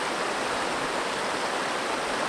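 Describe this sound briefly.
Stream water rushing down a shallow rocky cascade of rapids, a steady rush of white water.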